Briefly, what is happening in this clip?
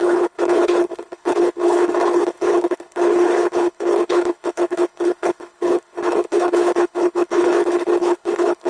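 A steady machine hum with one strong, constant whining tone, running unchanged throughout.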